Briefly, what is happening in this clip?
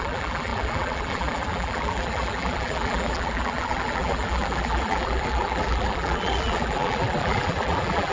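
Two coupled diesel locomotives running hard under load as they haul a train, their low engine rumble growing steadily louder.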